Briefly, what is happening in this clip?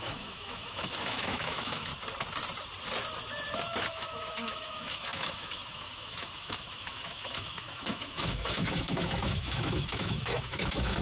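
Split bamboo strips clicking and knocking against bamboo stakes as a fence is woven by hand: irregular sharp clicks.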